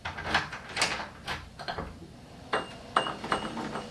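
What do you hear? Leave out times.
Clicks, rattles and knocks of a glass shop door being unlocked, pushed open and shut.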